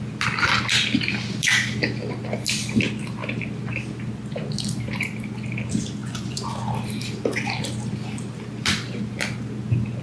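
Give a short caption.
Close-up mouth sounds of a person chewing and biting food.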